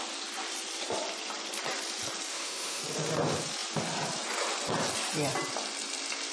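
Food sizzling in a frying pan on a gas hob, stirred with a spatula, with two louder clatters of the utensil against the pan about three and four and a half seconds in.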